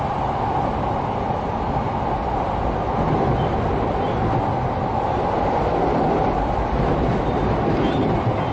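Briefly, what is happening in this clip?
Interior running sound of a Sotetsu 12000 series electric train motor car with Mitsubishi IGBT-VVVF traction control, travelling between stations. The wheels rumble steadily on the rails under a steady motor hum.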